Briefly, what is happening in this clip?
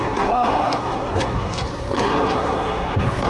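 Tennis rally on an indoor hard court.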